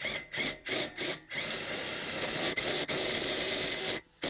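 Cordless drill spinning a 2-inch hole saw against a thin stainless steel plate. It runs in quick trigger bursts, about three a second, for the first second and a half, then steadily for about two and a half seconds, stops briefly, and starts again in short bursts near the end. The hole saw's arbor is too fat on the end for this drill's chuck to grip it properly.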